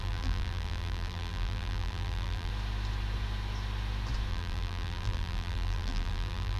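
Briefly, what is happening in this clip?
Steady low electrical hum, with a few faint clicks scattered through it from a computer mouse as numbers are entered on an on-screen calculator.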